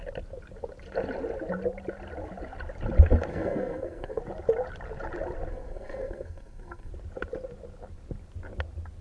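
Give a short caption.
Muffled underwater noise as a diver swims, water moving past the camera.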